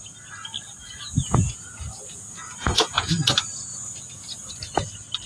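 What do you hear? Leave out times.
A few scattered knocks and sharp clicks.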